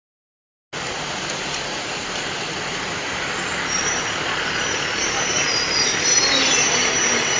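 A passenger train running through a station: a steady rumble of wheels on rail, with a high-pitched metallic wheel squeal building from about two and a half seconds in. The sound starts abruptly about half a second in.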